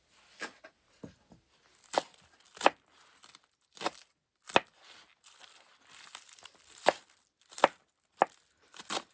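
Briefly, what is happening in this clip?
Knife chopping green onions on a wooden board.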